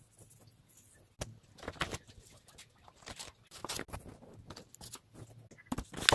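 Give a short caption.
Sheets of paper being handled close to the microphone.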